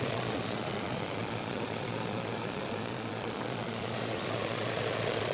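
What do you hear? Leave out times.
Salted water in a bucket boiling hard as 120-volt AC passes through it between two metal electrodes: a steady rushing, bubbling churn with a low hum underneath.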